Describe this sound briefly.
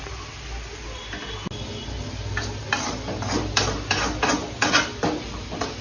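Metal ladle stirring and scraping moringa leaf stir-fry around a metal kadai.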